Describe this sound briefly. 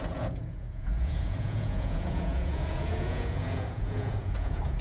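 A 1948 Ford truck's engine running under way, heard from inside the cab as a steady low rumble mixed with road noise.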